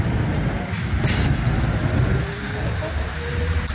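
City street traffic: the engines of buses and jeepneys running, a steady low rumble, with faint voices of passers-by.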